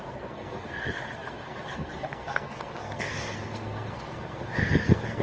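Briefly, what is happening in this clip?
Stifled, breathy snickering, a few short bouts, over a steady background hiss.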